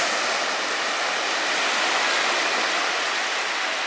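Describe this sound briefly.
Small sea waves washing onto a sandy beach at the water's edge.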